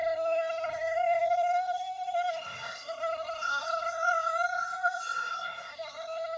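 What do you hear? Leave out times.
Rotating outdoor warning siren sounding a steady alert tone during a test.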